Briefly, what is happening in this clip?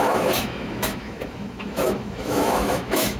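Knife scoring a Palisade waterproof wall plank along a speed square.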